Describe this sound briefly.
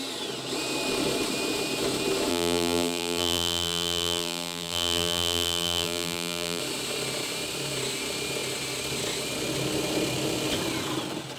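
DeWalt 20V cordless drill boring a hole up through a plywood subfloor into a wooden wall bottom plate.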